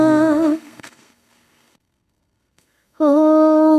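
Unaccompanied singing voice holding a long, steady note that ends under a second in. About two seconds of dead silence follow, then a new held note begins near the end.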